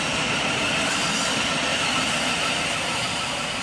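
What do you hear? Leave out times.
Thameslink Class 700 electric multiple unit (a Siemens Desiro City) moving at the platform.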